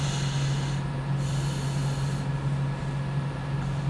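Two short breaths through the nose into a close microphone, hissy and high, about a second apart, over a steady low electrical hum.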